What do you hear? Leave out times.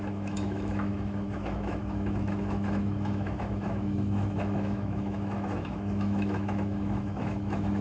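Midea front-loading washing machine running a wash: the drum motor's steady hum under the splash and tumble of wet clothes.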